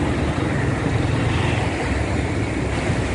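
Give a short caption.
Fast-flowing floodwater of a swollen river rushing below a bridge: a steady rushing noise with a deep low rumble underneath.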